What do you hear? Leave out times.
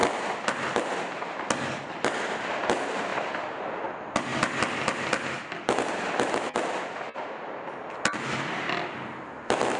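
Standard Fireworks Blue Nebula firework cake firing.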